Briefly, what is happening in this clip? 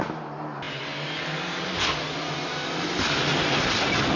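Rally car engine accelerating hard, its pitch climbing and dropping back at each gear change, heard on two separate runs.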